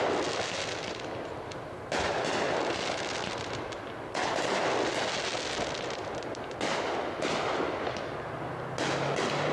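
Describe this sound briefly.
Aerial firework shells bursting overhead.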